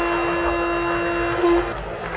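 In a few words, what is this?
train horn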